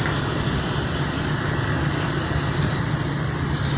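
Steady low drone of a distant engine over an even outdoor background noise.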